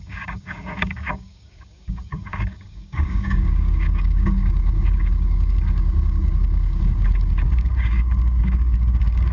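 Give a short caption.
Honda Foreman four-wheeler running under way, heard from a camera mounted on the ATV itself.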